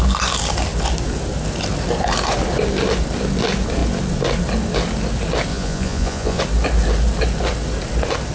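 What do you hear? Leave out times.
Breaded fried capelin being bitten and chewed, close to the microphone: a steady run of crisp crunches and clicks.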